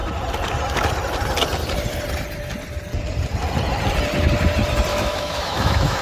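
1:16 scale RC Western Star 49X dump truck driving over loose gravel: a thin, steady motor whine comes and goes three times, over a low rumble and crunching of the tyres on stones.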